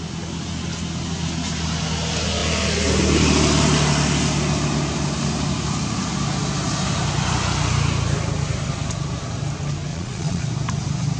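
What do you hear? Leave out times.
Road traffic: vehicles driving past one after another over a steady engine hum.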